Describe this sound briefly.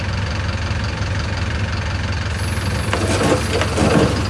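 Caterpillar 446B backhoe loader's turbo diesel engine idling steadily.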